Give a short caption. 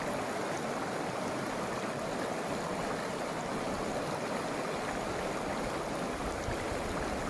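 River water rushing steadily, an even unbroken hiss.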